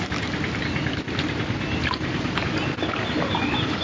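Outdoor riverside ambience: a steady hiss with a thin, steady high-pitched whine, a few faint chirps, and a short click right at the start.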